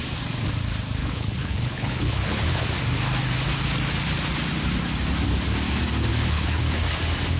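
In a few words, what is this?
wind noise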